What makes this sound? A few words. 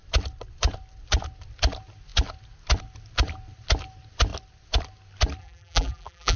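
chopping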